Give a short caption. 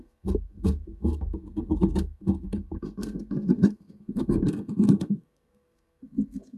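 A steel pick scraping and chipping caked dirt and rust off the corroded action of a TOZ-16 rifle, in a run of irregular scratches and small clicks with short pauses.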